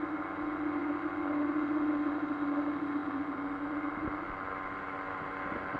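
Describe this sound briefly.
Paramotor trike engine and propeller running steadily in flight.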